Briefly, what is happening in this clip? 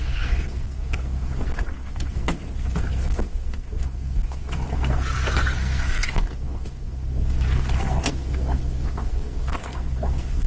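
Small boat's engine running steadily at a low hum, with irregular bursts of hissing water noise over it.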